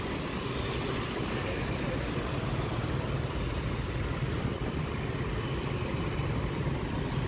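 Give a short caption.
Steady road rumble of travelling along a busy city street: low traffic and engine noise with wind buffeting the microphone, swelling now and then as motorbikes pass.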